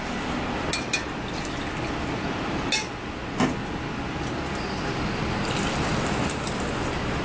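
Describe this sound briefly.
Water splashing in a stainless steel bowl at a kitchen sink, with a few sharp metal clinks.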